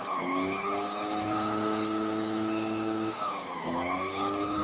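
A small engine of machinery clearing volcanic ash off the asphalt runs steadily with a high whine over it; its pitch dips briefly and recovers twice.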